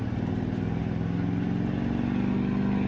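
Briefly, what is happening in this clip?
Recovery pickup truck's engine running under load while driving across sand.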